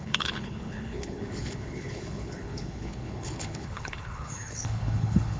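Garlic cloves being peeled by hand: dry papery skins crackling and rustling, with scattered light clicks. A short high chirp comes in about four seconds in, and a low steady engine drone starts near the end.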